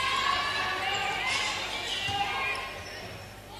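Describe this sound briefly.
Live court sound of a basketball game in a hardwood-floored gym: a basketball bouncing on the court and players calling out, faint and echoing in the hall.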